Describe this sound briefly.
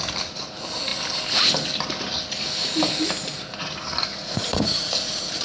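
Two dogs play-mouthing each other: wet chewing, licking and snuffling sounds, broken by small clicks.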